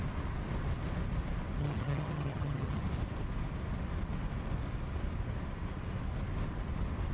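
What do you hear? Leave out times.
Steady road and wind noise from a car cruising at highway speed, heard inside the cabin.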